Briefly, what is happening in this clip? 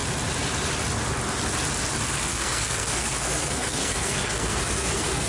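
Water from a garden hose spraying and splashing steadily onto leafy garden plants.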